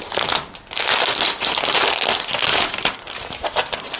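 Clear plastic packaging bag crinkling as it is handled and its sealed top flap is pulled open. The crinkling is loudest for a couple of seconds starting about a second in, then eases off.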